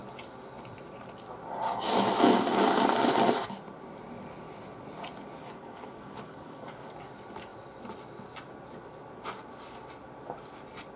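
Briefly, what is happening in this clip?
Eating sounds from a person having Chicken Ramen instant noodles with bread.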